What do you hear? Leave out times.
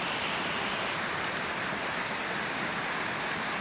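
Small mountain waterfall cascading over rocks: a steady rush of falling, splashing water.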